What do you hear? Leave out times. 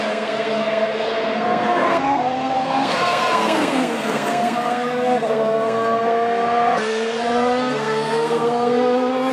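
2017 Red Bull RB13 Formula 1 car's Renault 1.6-litre turbocharged V6 hybrid engine at racing speed.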